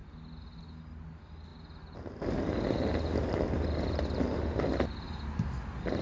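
Crickets chirping at a steady pace, about one short chirp a second, over a low steady hum. About two and a half seconds in, a louder hiss of background noise comes in, with a couple of sharp clicks near the end.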